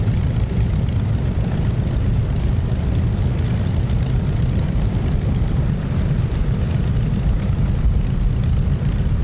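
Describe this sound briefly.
The twin Pratt & Whitney R-2800 radial engines of a Grumman F7F Tigercat running on the ground with propellers turning: a loud, steady piston-engine rumble.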